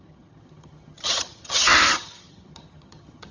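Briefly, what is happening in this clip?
Cordless drill driving screws into the aluminium end cap of an LED UV curing lamp, run in about six short bursts, the first with its pitch rising and falling as the motor spins up and down. The screws are being driven tight to seal the cap over the freshly glued waterproof joint.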